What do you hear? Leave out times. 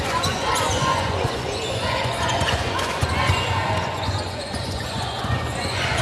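A basketball being dribbled on a hardwood court, its bounces repeating as low thuds, under a steady hubbub of players' and spectators' voices echoing in a large gym.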